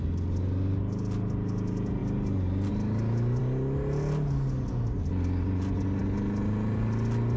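Turbocharged four-cylinder of a straight-piped Dodge SRT-4, heard from inside the cabin, pulling hard with rising pitch, dropping at a gear shift about four and a half seconds in, then pulling again. Sharp clicks and pops run over it. The owner says the engine is running lean, short of fuel on its new, untuned fuel system.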